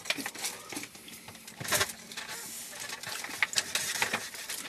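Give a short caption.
Two people eating takeout: utensils clicking and scraping against the food containers, packaging rustling and chewing. There are a few sharper clacks.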